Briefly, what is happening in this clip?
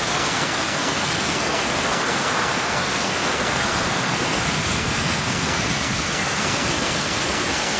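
Heavy rain pouring down in a summer thunderstorm, a loud, steady rush of rain.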